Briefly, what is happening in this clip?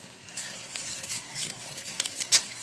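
Plastic bubble wrap rustling and crackling as it is handled and unwrapped, with scattered sharp clicks.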